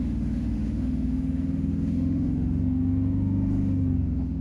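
Vehicle engine heard from inside the cab while driving, a steady low drone. The note climbs as it accelerates, then drops and eases off a little after four seconds in.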